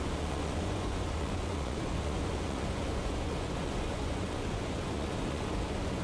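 Bellanca Super Decathlon's four-cylinder Lycoming engine and two-blade propeller running steadily in cruise flight, a constant low drone with rushing airflow.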